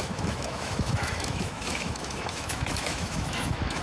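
Footsteps on a concrete sidewalk, soft thumps about two a second, over the low rolling rumble of a pushed four-wheeled pet stroller.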